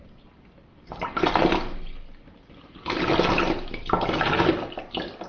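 Water poured into a plastic bucket onto a dry compressed coconut-coir brick, in three splashing pours of about a second each starting about half a second in: topping the soak up toward the three litres the brick needs to swell.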